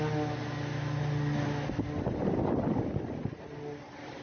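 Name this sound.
machine motor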